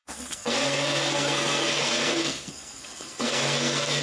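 Electric spice grinder grinding roasted corn grits into powder, its motor running in pulses with a steady hum. It cuts out briefly a fraction of half a second in, stops for about a second near the middle, then runs again.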